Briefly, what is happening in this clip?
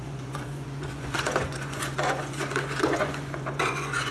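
A plastic toy robot and its cardboard packaging being handled and pulled apart.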